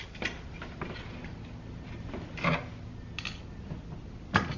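Light metallic clicks and knocks from a high-pressure fuel pump being handled and taken apart by hand, a few scattered taps with a sharper click just before the end.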